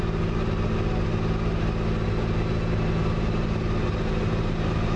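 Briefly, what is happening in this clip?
Engines running steadily: a constant heavy drone with several steady tones that does not rise or fall.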